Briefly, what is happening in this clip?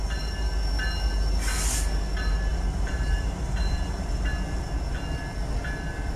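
A train rolling past with a steady heavy rumble of wheels and cars.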